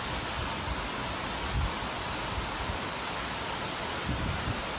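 Heavy rain pouring down in a steady, dense hiss, with a few brief low thumps about two seconds in and again near the end.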